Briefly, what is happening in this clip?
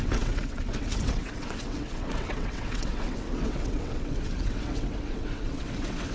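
Giant Trance 29 full-suspension mountain bike ridden fast over dirt singletrack: a steady rumble of tyres and wind buffeting the camera microphone, with frequent knocks and rattles as the bike hits roots and bumps.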